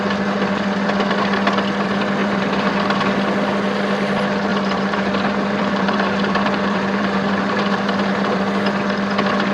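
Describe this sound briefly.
Metal lathe running steadily with a constant hum, turning a cast aluminium-bronze workpiece while the cutting tool takes off chips.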